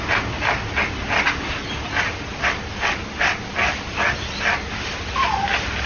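Slicker brush raking through a Bichon Frisé's curly, knotted coat in quick repeated strokes, about three a second, a scratchy rasp with each pull as the tangles are brushed out.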